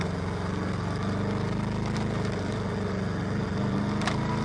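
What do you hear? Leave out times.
Honda CB400 motorcycle engine running at low road speed, its pitch rising and falling several times as the throttle is opened and eased off.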